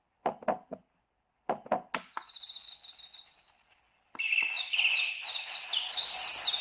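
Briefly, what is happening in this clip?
Conair SU9K sound machine's small speaker playing its built-in nature sounds as the SOUND button steps through them: three double heartbeat thumps.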